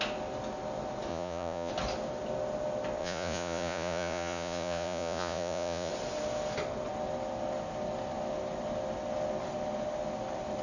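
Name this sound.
factory machinery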